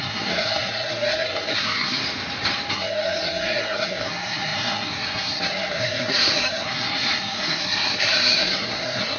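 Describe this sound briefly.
Loaded freight train passing at a level crossing.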